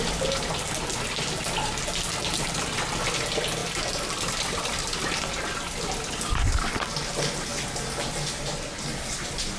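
Floodwater running and dripping steadily inside a building, leaking down from the floor above, with many small drips and splashes. A pair of dull thumps about six and a half seconds in.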